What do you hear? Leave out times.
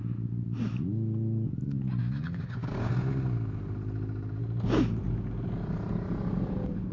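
Kawasaki Ninja ZX-10R inline-four with a Brocks slip-on exhaust idling steadily.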